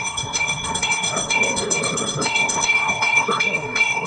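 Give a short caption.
Temple bells ringing continuously in a fast, even beat during an aarti.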